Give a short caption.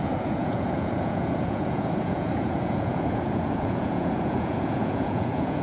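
Steady rush of river water pouring over a low rocky weir.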